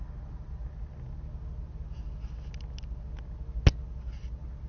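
Steady low rumble of a vehicle driving on a gravel dirt road, heard from inside the cabin, with faint light rattles and one sharp knock just before the end.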